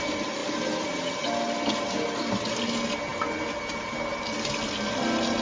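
Kitchen tap running steadily into a sink, the stream splashing on the drain strainer and on a cloth being rinsed under it.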